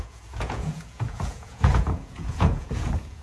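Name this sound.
footsteps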